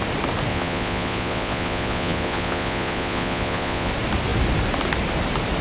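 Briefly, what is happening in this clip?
Vegetable hakka noodles frying in oil in a frying pan as they are stir-fried: a faint, steady sizzle with scattered small crackles.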